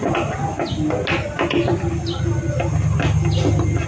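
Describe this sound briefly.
Light metallic ticks of a T-handle socket wrench loosening the 8 mm nuts on a motorcycle's fuel-pump plate, about eight in all, spread unevenly. Faint bird calls sound in the background.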